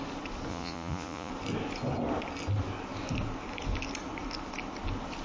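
Cat eating from a ceramic bowl: soft chewing, with small irregular clicks and a few dull thumps.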